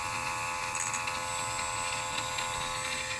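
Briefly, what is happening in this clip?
A small high-speed rotary grinding tool runs with a steady high whine, grinding a flat spot onto the smooth steel shaft of a Hobbywing brushless motor so the pinion's grub screw can grip.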